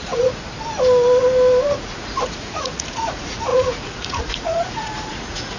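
Mame shiba puppy whining as it mouths a person's fingers: one long held whine about half a second in, then a string of short whines.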